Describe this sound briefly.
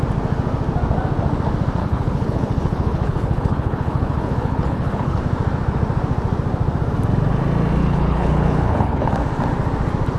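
Vespa GTS 300 scooter's single-cylinder four-stroke engine idling while stopped.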